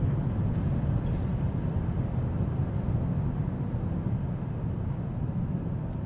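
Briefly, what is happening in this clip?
Steady low rumble of road and wind noise inside the cabin of a moving Tesla Model S Plaid.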